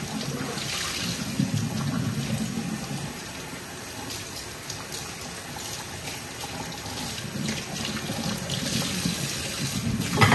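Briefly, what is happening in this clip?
Water running from a tap into a sink.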